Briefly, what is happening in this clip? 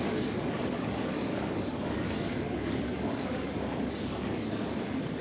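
Street ambience in a pedestrian lane: passers-by talking over a steady low rumble, with a few short clicks.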